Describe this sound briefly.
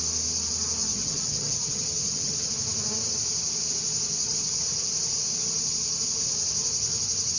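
A steady, high-pitched insect chorus fills the air, with the low hum of honeybees crowding an open hive frame beneath it.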